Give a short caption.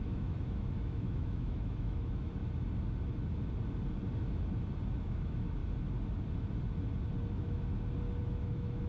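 Steady cabin noise inside a Boeing 757-300 descending on approach.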